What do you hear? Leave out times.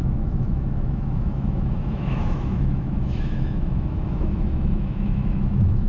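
Car driving, with a steady low engine and road rumble that eases to a quieter, even idle as the car slows and stops.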